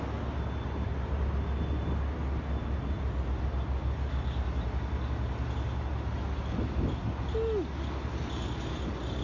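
Semi-truck's diesel engine running with a steady low drone as the truck drives, and a short falling squeal about seven and a half seconds in.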